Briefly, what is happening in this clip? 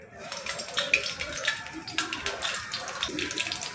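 Bonda batter of ground urad dal and grated potato dropped into hot oil, sizzling and crackling as the fritters deep-fry.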